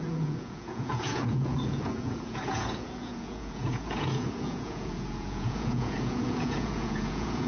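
Caterpillar hydraulic excavator running steadily as its bucket digs into and scoops wet earth. A few sharp clanks or knocks sound about every second and a half in the first half.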